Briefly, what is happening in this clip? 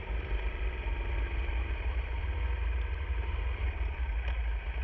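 Honda CRF250 dirt bike's single-cylinder four-stroke engine running steadily while riding, under heavy wind noise on the microphone, with a few faint knocks from the bumpy dirt road.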